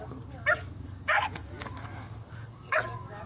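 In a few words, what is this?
dog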